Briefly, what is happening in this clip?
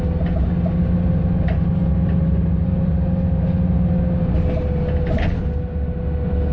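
A London bus's engine and transmission heard from inside the passenger cabin while under way: a steady low drone with a whine that rises and falls slowly as the bus speeds up and slows down. Occasional short rattles and clicks come from the bodywork.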